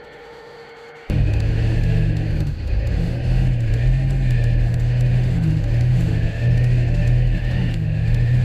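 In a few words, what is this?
leaf blower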